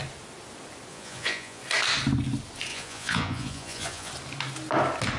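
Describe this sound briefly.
Irregular sharp clicks and knocks of an AR-15's upper and lower receivers being fitted together and handled during reassembly.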